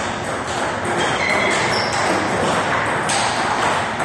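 Table tennis ball clicking off the table and rubber bats as play resumes, in a large hall.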